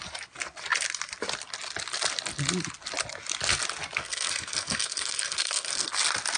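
A shiny trading-card foil packet being handled and torn open: crinkling and crackling wrapper with sharp clicks, busier and louder in the second half.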